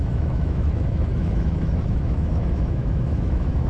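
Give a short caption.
Side-by-side UTV driving along: a steady, loud low rumble of engine and drivetrain.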